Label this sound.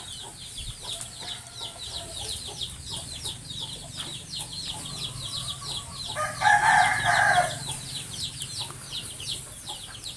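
rooster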